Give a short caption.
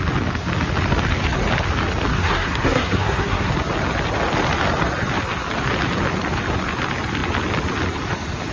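Heavy wind noise on the microphone over the steady drone of a Bajaj Pulsar 220's single-cylinder engine, cruising at highway speed.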